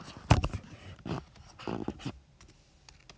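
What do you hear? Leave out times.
Keystrokes typing on an iPad.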